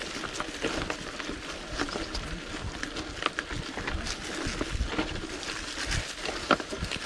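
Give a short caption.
Mountain bike tyres rolling over a dry, leaf-covered dirt trail, with a constant crackle and many small sharp clicks and rattles from leaves, twigs and the bike.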